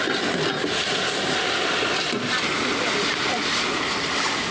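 Water pouring steadily from a metal jug into a large steel tray of raw mung beans, splashing continuously. A sharp knock comes about halfway through.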